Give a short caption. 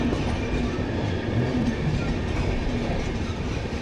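Passenger train running at speed, heard from on board: a steady rumble with a low hum, and the wheels clattering over rail joints.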